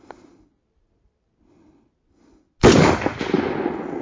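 A single shot from an ADM UIC-10A .308 rifle about three seconds in: a sharp crack followed by an echo that fades out over more than a second.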